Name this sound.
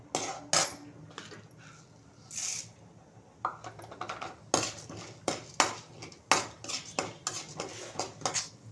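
spoon and pan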